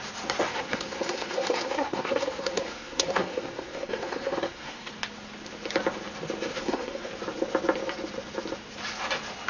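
A small pad rubbed quickly back and forth over the rosewood sweep handle of a bit brace, a soft, fast scratching that stops briefly about halfway through and then resumes.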